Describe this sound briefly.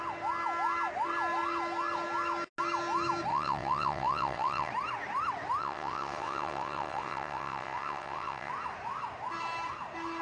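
Fire engine siren wailing in a fast rising-and-falling yelp.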